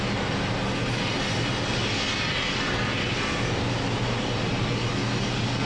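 Steady engine drone of heavy construction machinery running: a constant low hum under a broad hiss that swells briefly about two to three seconds in.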